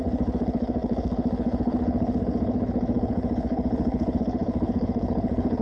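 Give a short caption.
Suzuki DR-Z400S single-cylinder four-stroke engine running at a steady, even pitch while the bike is ridden along a dirt track.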